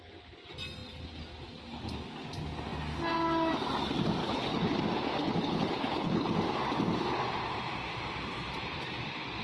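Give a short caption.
Passenger trains running through on the rails, with the rumble of wheels and engines and several blasts of the train horn.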